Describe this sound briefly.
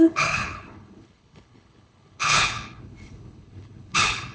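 A person sighing heavily several times.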